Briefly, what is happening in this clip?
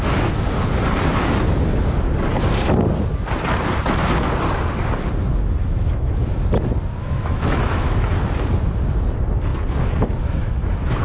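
Wind buffeting a helmet-camera microphone during a fast powder ski descent, a steady low rumble.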